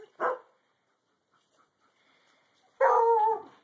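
Alaskan Malamute puppy barking: a short yip just under half a second in, then a longer, louder pitched bark about three seconds in that drops in pitch at the end.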